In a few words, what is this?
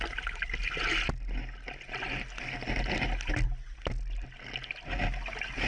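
stream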